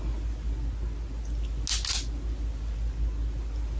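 Two quick clicks of penlight switches about halfway through as the lit light changes from one hand to the other, otherwise quiet room tone.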